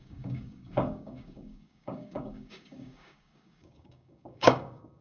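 Steel F-clamps being moved and set against a stainless steel benchtop: a series of knocks and clanks, the loudest near the end with a short metallic ring.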